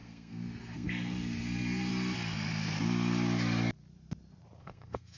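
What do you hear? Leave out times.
Motocross dirt bike engines revving and pulling on a dirt track, the sound swelling and fading as bikes ride past.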